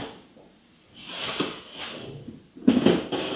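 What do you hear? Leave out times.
Handling noise of shoes and shoeboxes on a table.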